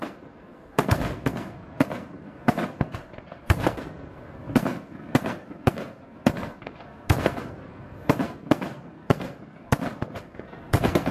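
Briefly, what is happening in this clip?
Daytime fireworks.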